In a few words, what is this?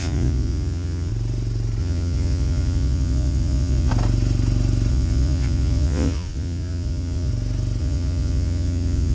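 motorcycle engine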